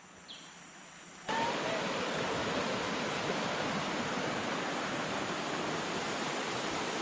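River water running over shallow rapids: a steady rush that cuts in sharply about a second in. Before it, a quiet stretch with one short high chirp.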